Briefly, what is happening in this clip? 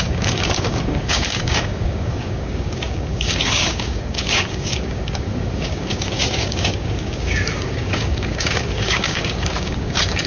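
Intermittent crinkling and tearing handling noise.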